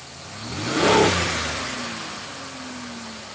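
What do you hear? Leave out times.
A Pontiac Grand Am's engine running with the hood up after a fresh oil change.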